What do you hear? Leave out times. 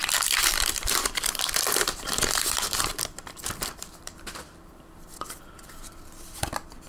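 Foil Pokémon booster pack wrapper being torn open.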